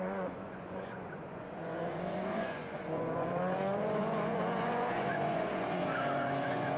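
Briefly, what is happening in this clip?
A car being driven hard around an autocross cone course: the engine revs up and down again and again through the turns.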